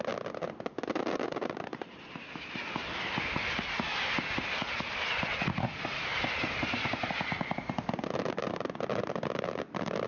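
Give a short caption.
Professional fireworks display.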